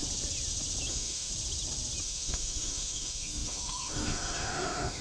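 A brood of day-old Jumbo Cornish Cross chicks peeping, with many short, high, falling chirps, over a steady high-pitched drone of insects.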